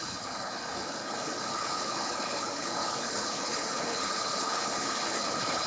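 Steam locomotive, LNER Thompson B1 4-6-0 No. 61264, drawing its coaches slowly into the station, growing steadily louder as it nears. A steady high squeal from the wheels sits over the rumble of the train and strengthens toward the end.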